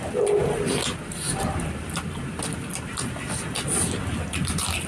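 Close-up eating sounds: chewing and lip smacks, with scattered small clicks as fingers work rice and curry on steel plates, and a brief murmur about half a second in.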